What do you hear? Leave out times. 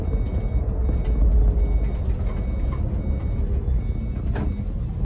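Iveco Crossway Line bus with an Iveco Cursor diesel engine and ZF six-speed gearbox driving on the road, heard from the driver's cab.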